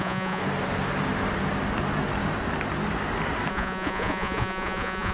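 City street traffic: cars driving past on the road, with a vehicle engine's low hum strongest in the first half.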